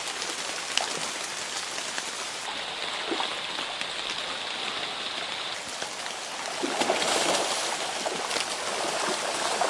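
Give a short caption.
Shallow rocky stream running steadily.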